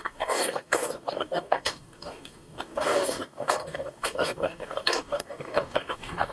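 Close-miked eating: food pulled off bamboo skewers with the teeth, then wet chewing and lip smacking, full of short sharp clicks at an irregular pace.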